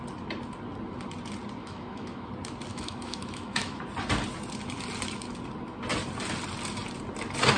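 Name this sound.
plastic bag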